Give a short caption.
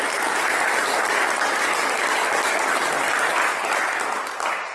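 Congregation applauding.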